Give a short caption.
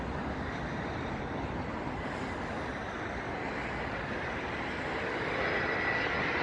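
Swiss twin-jet airliner passing low overhead on final approach with its landing gear down.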